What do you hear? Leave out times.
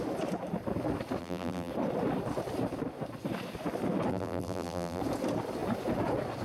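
Mountain bike descending a dirt trail at speed, heard from a helmet-mounted camera: a loud, steady rumble and rattle of tyres and bike over dirt and roots, mixed with wind buffeting the microphone.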